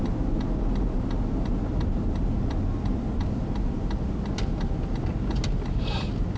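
Car turn signal ticking steadily, about three clicks a second, over the low rumble of the car on the road while turning left; the ticking stops about four and a half seconds in, followed by a couple of single clicks and a short hiss.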